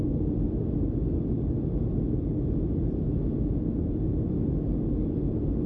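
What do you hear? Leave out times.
Steady cabin noise of a Boeing 737-800 in flight: the rush of air along the fuselage blended with the drone of its CFM56 engines, unchanging throughout, with a faint steady high whine.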